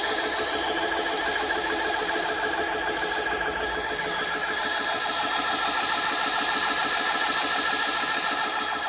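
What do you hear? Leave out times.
GX CS2 electric high-pressure air (HPA) pump running steadily, a rapid even mechanical pulse with a thin high whine, as it compresses air into a .177 PCP air rifle's reservoir toward 2500 psi.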